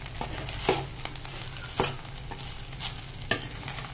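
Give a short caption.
Metal spoon stirring tempered rice in a steel pot, scraping and clinking against the pot at irregular moments over a steady frying sizzle.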